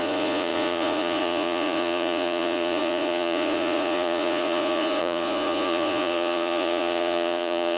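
Clark horizontal baler's hydraulic power unit running, a 7.5-hp three-phase electric motor driving the hydraulic pump as the ram moves the platen through the chamber. A steady, loud hum with a strong even tone.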